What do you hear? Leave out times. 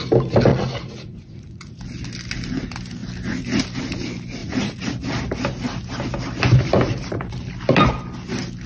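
Hands rubbing and massaging spice rub into the skin of a raw whole duck on a metal sheet pan: soft wet rubbing and slapping with scattered small clicks.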